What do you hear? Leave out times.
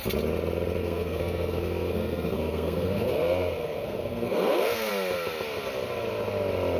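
Mercury two-stroke outboard running on its newly rebuilt internal wiring harness.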